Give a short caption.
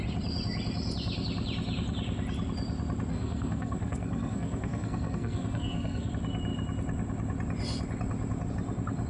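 A small engine running steadily at an even pitch.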